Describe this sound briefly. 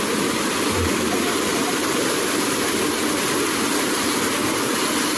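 Small waterfall pouring and splashing steadily over rocks into a shallow pool, a constant rush of water that grows slightly louder.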